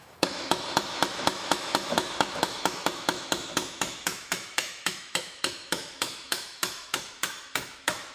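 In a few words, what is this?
hammer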